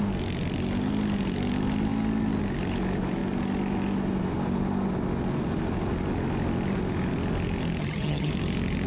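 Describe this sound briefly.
ATV engines running over rough ground, the engine note rising and falling again and again as the throttle is opened and eased.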